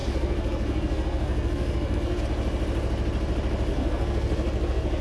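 A yacht's engine running steadily under way, with a low, even throb.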